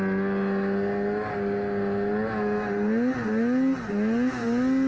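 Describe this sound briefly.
Mountain snowmobile engine heard from the rider's seat.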